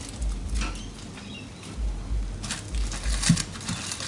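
Aluminium foil crinkling as foil-wrapped potatoes are handled and lifted out of a metal bowl, loudest about three seconds in.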